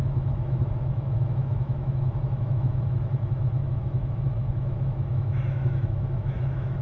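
A crow calling twice, about a second apart, with short harsh caws near the end, over a steady low rumble.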